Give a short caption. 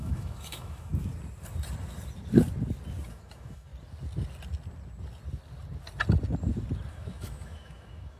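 Scattered knocks and scrapes from a child's sit-on sand digger, its metal scoop and levers being worked in wet sand, over a low steady rumble.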